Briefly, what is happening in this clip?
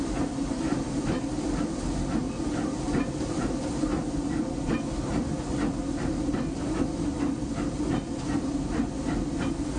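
4-4-0 steam locomotive under way, heard from inside its cab: a steady hiss of steam over the running rumble, with a constant light clatter throughout.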